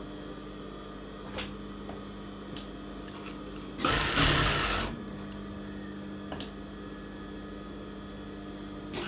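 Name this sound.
sewing machine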